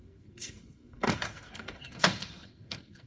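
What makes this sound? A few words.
aircraft baggage door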